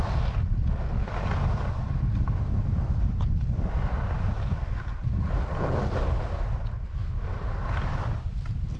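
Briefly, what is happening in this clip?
Wind rushing over a helmet camera's microphone while skiing downhill.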